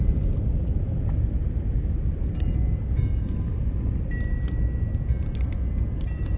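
Steady low rumble of wind buffeting the microphone by open water, with faint high chirps and small ticks over it from about two and a half seconds in.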